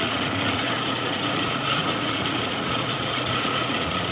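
Electric food processor running steadily, its motor humming as it grinds soaked almonds, peanuts and dates into a paste.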